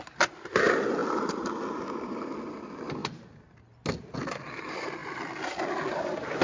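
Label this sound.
skateboard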